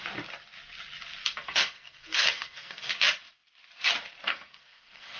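Clear plastic clothing packaging and a paper shopping bag rustling and crinkling in short, irregular bursts as a shirt is pulled out and unwrapped by hand.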